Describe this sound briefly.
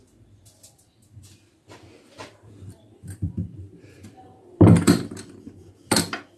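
Wooden rolling pin rolling out thin pastry dough on a marble worktop.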